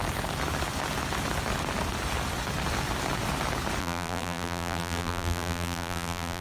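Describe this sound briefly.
Heavy rain falls steadily on wet pavement and puddles, a continuous even hiss.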